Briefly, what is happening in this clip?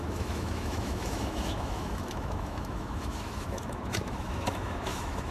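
Steady low rumble inside a parked car's cabin.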